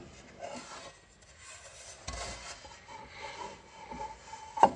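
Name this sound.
gramophone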